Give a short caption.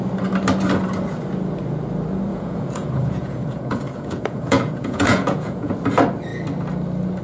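A hard disk and its SATA and power cables being pushed and shifted into position inside an open metal DVR case.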